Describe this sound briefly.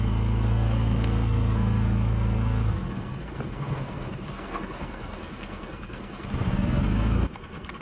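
Small boat's outboard engine running steadily with a low hum.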